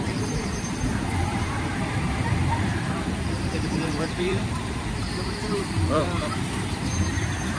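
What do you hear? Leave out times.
Steady rush of water through a river-rapids raft ride's channel, with distant voices and a few short bird calls over it.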